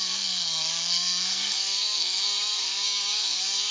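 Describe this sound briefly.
Large Stihl two-stroke chainsaw running at high revs while cutting into a very thick tree trunk. The engine note sags and recovers over and over as the chain bites into the wood.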